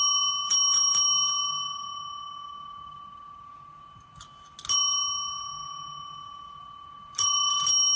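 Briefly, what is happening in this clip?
A chrome service bell struck again and again, each strike a bright ding that rings on and slowly fades.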